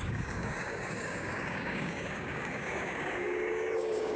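Victorian Railways Y-class steam locomotive Y112 passing close with its train of wooden carriages: steady running noise of exhaust and wheels on the rail, with wind buffeting the microphone. A steady pitched tone joins near the end.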